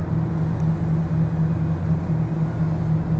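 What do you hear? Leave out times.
Boat engine running steadily: a low, even drone with a quick throb.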